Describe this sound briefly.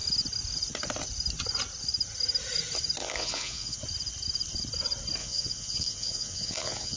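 Night insects chirping in a steady, evenly pulsing high trill, with a few sharp clicks and taps scattered through.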